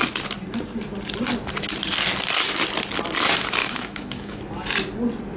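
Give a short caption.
Foil trading-card packs (2023 Topps Chrome Platinum) crinkling and tearing as they are ripped open and handled.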